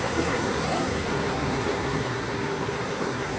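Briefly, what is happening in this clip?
City street traffic: buses and other vehicles running through a busy intersection, a steady din of engines and tyres.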